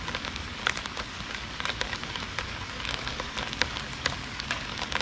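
Light rain: a steady hiss with scattered sharp ticks about once a second.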